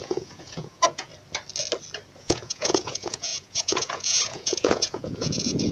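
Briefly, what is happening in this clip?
Rapid, uneven clicking and scratchy rattling from a bicycle ride, picked up by a phone loosely propped on the handlebars.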